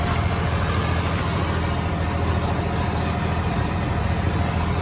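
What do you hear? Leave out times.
John Deere 5050D tractor's three-cylinder turbo diesel engine running at a steady, unchanging pitch while pulling a 7-foot rotavator through the soil. Its speed holds with no drop under the load.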